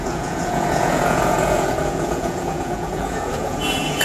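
Steady background hum with no distinct events, at a moderate, even level.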